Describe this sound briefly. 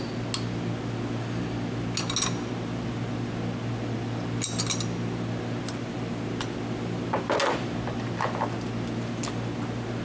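Metal hand tools clicking and clinking against the valve train of a Paccar MX-13 diesel during a valve adjustment: a dozen or so scattered sharp clinks.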